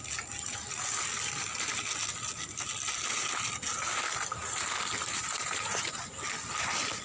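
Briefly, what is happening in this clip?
Irregular rustling and crackling of dry leaves and undergrowth.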